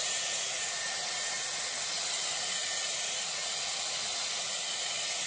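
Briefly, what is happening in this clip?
Dyson Airwrap with its round brush attachment blowing hot air through a section of hair: a steady rush of air with a faint high whine from the motor.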